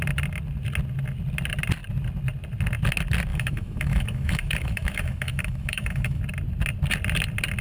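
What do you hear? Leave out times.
Wheelchair rolling along a path: a steady low rumble of the wheels with frequent irregular crackles and clicks.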